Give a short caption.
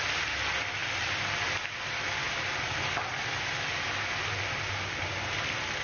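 Tempe bacem deep-frying in a wok of hot oil: a steady sizzling hiss that eases a little over time, with a low hum beneath.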